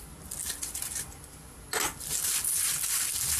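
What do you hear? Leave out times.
A plastic-gloved hand tossing and squeezing seasoned shepherd's purse greens in a stainless steel bowl: the crinkling rustle of the glove and the wet greens. A few knocks and a low bump come first.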